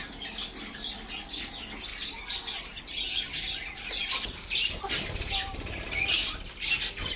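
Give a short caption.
A group of budgerigars chattering.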